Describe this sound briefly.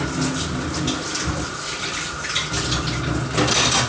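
Pots, pans and dishes clattering as kitchenware is handled.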